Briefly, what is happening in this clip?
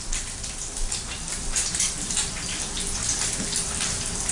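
Eggs frying in a skillet.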